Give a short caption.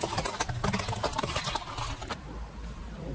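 A car tyre rolling over hollow plastic toys.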